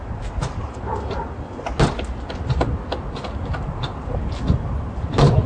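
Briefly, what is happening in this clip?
Boxing gloves striking a freestanding reflex punching bag: about a dozen sharp smacks at irregular intervals, some coming in quick pairs.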